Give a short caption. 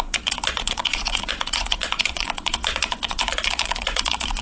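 Fast, continuous typing on a Think 6.5 mechanical keyboard fitted with Zilents V2 silent tactile switches on 78 g springs and GMK Handarbeit+ keycaps.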